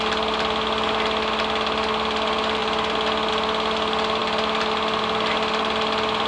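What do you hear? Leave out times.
Film projector running: a steady mechanical whir with a constant hum, even and unchanging throughout.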